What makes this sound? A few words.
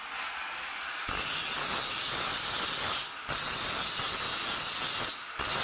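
angle grinder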